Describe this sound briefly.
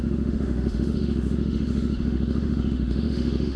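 Motorcycle engine idling steadily.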